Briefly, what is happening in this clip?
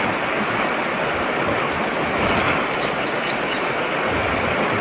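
Steady rushing outdoor noise of wind and surf on a nest-camera microphone.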